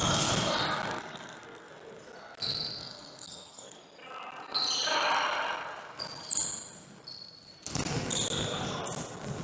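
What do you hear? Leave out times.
Futsal being played on an indoor court: the ball thudding and bouncing and shoes squeaking on the floor, echoing in the hall.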